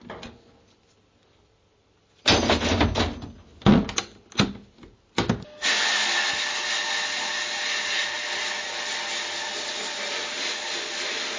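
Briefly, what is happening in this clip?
Belt grinder running under load as a metal mace handle is pressed against the belt, its level rising and falling with the pressure.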